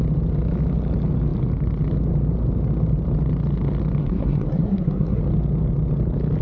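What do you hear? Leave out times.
Mini bike engine running steadily under way.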